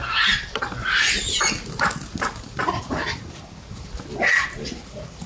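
Baboons calling: a series of short, harsh calls, the loudest about four and a half seconds in.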